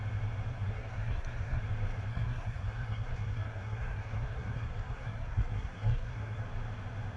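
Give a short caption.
Tow vehicle driving with a boat trailer behind it: a steady low engine hum and road noise.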